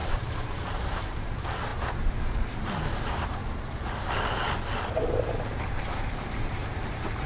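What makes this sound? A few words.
hose spray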